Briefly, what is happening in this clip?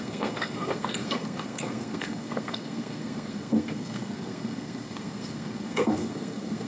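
Close-miked chewing and lip smacking on a mouthful of rice, broccoli and fried wonton, full of short wet clicks and crisp crackles.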